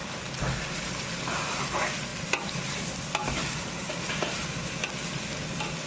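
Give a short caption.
Chopped onion frying in hot oil in an aluminium pot.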